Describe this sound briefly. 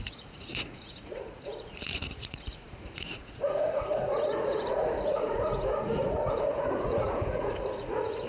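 Many kennelled dogs barking and yelping from behind the shelter fence. A few separate barks come first.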